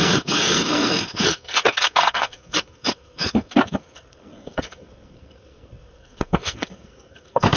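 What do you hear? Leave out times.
Hands working on an MDF box: scraping, knocks and clicks as panels and tools are handled and set down, in several separate bursts, over a faint steady hum.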